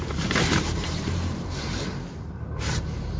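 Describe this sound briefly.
Plastic bags and clothing rustling and crinkling in irregular bursts as items are rummaged through and moved about, over a low steady rumble.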